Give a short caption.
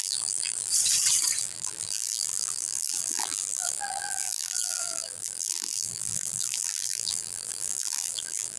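Footsteps crunching and rustling irregularly through dry rice stubble and grass, over a steady high-pitched whine.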